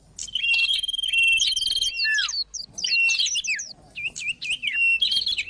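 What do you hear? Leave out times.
Mixed lure recording of small songbirds (prinia, white-eye and sunbird calls) played for bird trapping: a held high whistle, rapid chirp series and short falling notes follow one another without pause.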